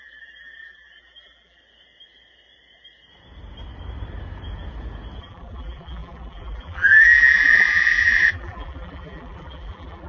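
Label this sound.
buzzing tone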